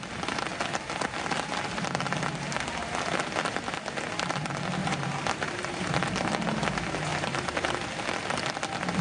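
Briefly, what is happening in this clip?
Steady heavy rain falling, an even hiss of drops pattering on the ground and roofs.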